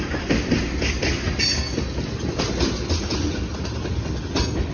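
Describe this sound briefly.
Freight train tank cars rolling past close by.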